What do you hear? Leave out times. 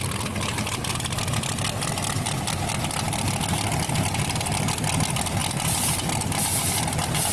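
Chevy LUV drag pickup doing a burnout: engine revving up and down as the rear tyres spin.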